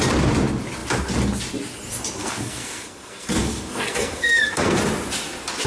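Wooden wardrobe being carried through a doorway, thudding and knocking several times against the door and frame. A short squeak comes near the end.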